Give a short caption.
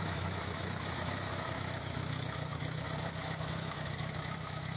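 Willys MB's four-cylinder Go Devil flathead engine idling steadily.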